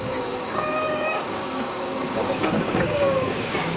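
Goods wagon rolling slowly on its rails behind a steam locomotive, with a steady hiss of steam. A brief wheel squeal comes about a second in, and there is a shorter squeak near the end.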